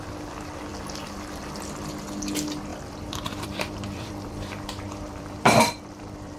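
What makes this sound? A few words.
simmering pan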